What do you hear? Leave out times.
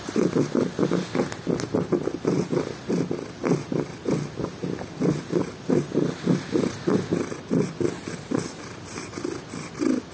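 Domestic tabby cat purring loudly in a steady pulsing rhythm while its ears are rubbed, a sign of its pleasure.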